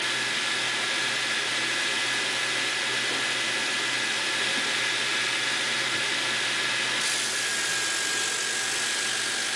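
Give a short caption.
Metalworking machine tools running in turn.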